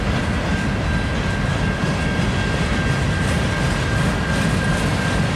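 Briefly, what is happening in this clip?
Freight train cars rolling past: a steady rumble of steel wheels on rail, with clickety-clack as wheels cross rail joints.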